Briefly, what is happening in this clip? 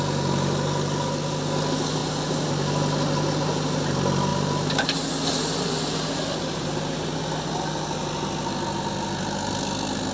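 Diesel engines of a JCB backhoe loader and a John Deere tractor running steadily at a low, even note.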